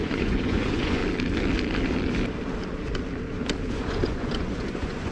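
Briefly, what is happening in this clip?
Steady wind noise buffeting the camera microphone.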